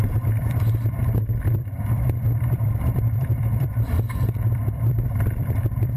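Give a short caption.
Steady low rumble of wind and road vibration picked up by a handlebar-mounted GoPro Hero 2 while the bicycle rides over wet pavement.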